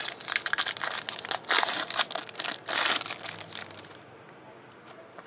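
Foil wrapper of a 2013 Tribute baseball card pack crinkling and tearing as it is pulled open by hand. The dense crackle lasts about four seconds, then stops.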